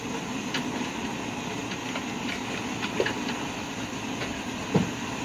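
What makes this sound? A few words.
syringe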